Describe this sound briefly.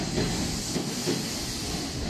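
Hanshin 1000 series electric train pulling out and running away over the station pointwork, its wheels clacking over joints and points.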